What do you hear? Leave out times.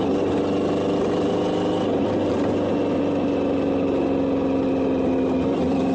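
1983 Yamaha XJ900's air-cooled inline-four engine running under way. Its note dips and climbs as the bike slows and speeds up, broken several times by gear changes, with a steady rush of wind over it.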